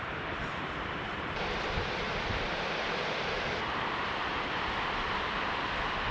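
Wind buffeting the camera microphone: a steady rush of noise with gusty low rumbles, strongest in two short gusts about one and a half to two and a half seconds in.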